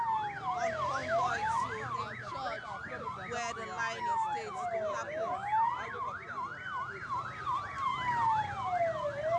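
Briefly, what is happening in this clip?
Police vehicle sirens wailing, several at once.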